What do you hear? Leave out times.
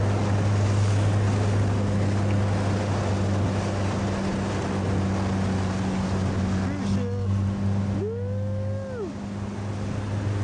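Motorboat engine running steadily at speed, a low drone, with wind and splashing chop across the hull and microphone.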